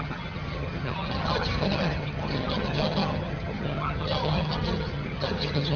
Opposed to nuclear power plant construction, Binaural recordings, Sony PCM D50 + Soundman OKM II